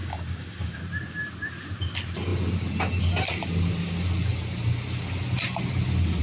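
Several sharp metallic clicks and taps from small parts of a diesel fuel injection pump being handled, over a steady low hum.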